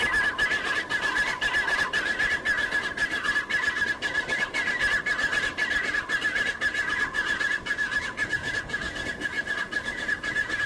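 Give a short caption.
Sardinian narrow-gauge 2-6-2T steam locomotive working hard on a steep climb, heard from the train: rapid exhaust beats over the running noise, with a steady high-pitched tone throughout.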